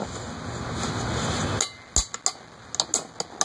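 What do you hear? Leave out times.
Scattered light metallic clicks and taps as the bolt is worked out of an aluminium mess kit's folding handle.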